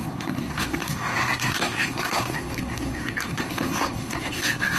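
Small cardboard box of an IKEA LIVBOJ wireless charger being opened by hand: irregular clicks and scrapes of card as the lid is worked loose, with a couple of longer rustles as the paper leaflets inside are slid out.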